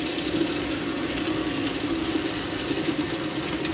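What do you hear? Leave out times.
N scale model train running past on the layout.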